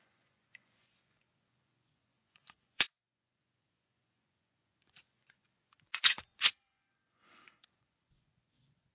Sound effects > Other mechanisms, engines, machines
Glock17 Trigger
Contact with and pulling of a Glock 17's trigger. GLOCK 17 TRIGGER
Firearm, Gun, Pistol, Weapon